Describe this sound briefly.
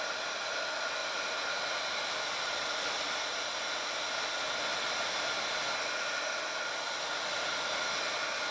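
Handheld electric heat gun blowing hot air steadily over a shrink-wrapped sublimation tumbler, shrinking the wrap tight: a continuous rush of air with a steady fan whine.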